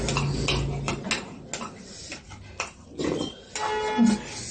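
Metal spoons clicking and scraping against ceramic bowls of soupy atta kaudi as two people eat. A low hum in the first second, and a drawn-out slurp from a spoon near the end.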